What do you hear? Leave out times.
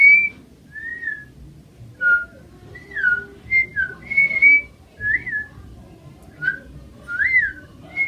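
Whistling: a string of short, clear notes that slide up and down in pitch, with brief gaps between them, in a loose tune-like run.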